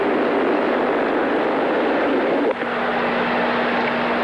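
Steady, loud arena crowd noise from the spectators at a gymnastics meet, with no clear claps or shouts standing out. It dips briefly a little past the middle, where a low steady hum comes in.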